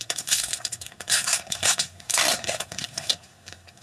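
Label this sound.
card pack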